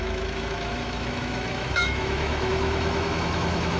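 Rough terrain crane's diesel engine running at idle while its hydraulic outrigger beam extends, a steady tone sitting over the engine drone. Two sharp clicks, about two seconds in and near the end.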